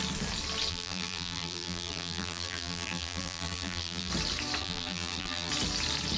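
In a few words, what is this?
frying garlic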